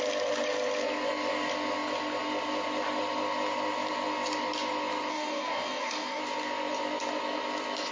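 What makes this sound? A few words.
sewing machine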